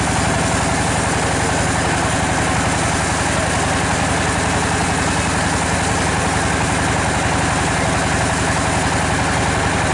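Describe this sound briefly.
Band sawmill running with its blade cutting lengthwise through a bayur log: steady machine noise with a hiss of the sawing, going on without a break.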